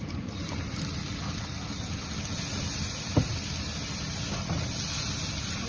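Rice being stir-fried in a nonstick wok with two wooden spatulas: a steady low rumble and hiss, with one sharp knock about three seconds in as a spatula hits the pan.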